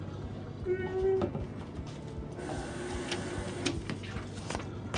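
Zip-top plastic bags being handled: crinkling and rustling with scattered sharp clicks, busiest around the middle.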